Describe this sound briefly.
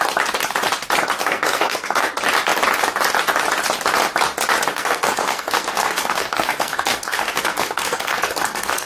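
Applause from a crowd: many hands clapping at once, keeping a steady level without a break.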